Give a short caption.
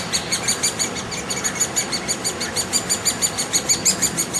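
Great spotted woodpecker nestlings begging from inside the nest hole.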